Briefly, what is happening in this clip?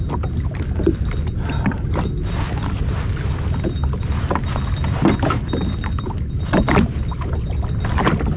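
Small waves lapping and slapping against the hull of a drifting jet ski over a steady low rumble, with a few short sharp knocks.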